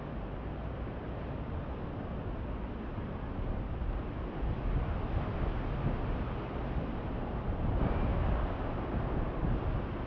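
Wind rushing over the microphone with a steady low rumble and no distinct events, a little louder about halfway through and again later. It drops out to silence for a moment just before the end.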